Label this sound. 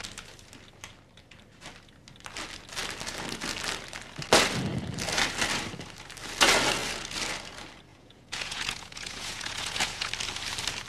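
wrapping paper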